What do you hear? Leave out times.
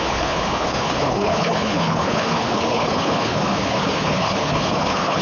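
Shallow river rushing over rocks around the waders: a steady, even rush of water.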